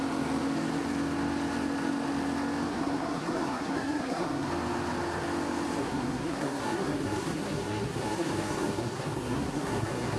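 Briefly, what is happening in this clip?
Outboard engines running hard on a speedboat at speed.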